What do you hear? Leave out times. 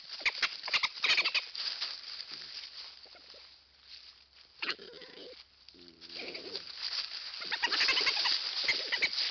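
European badger cubs at play, making a racket.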